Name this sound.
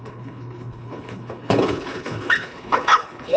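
laughter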